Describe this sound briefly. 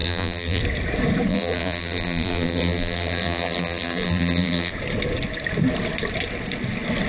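Muffled underwater water noise picked up through a GoPro dive housing: a steady low churning rumble of water moving against the housing, with a few sharp knocks.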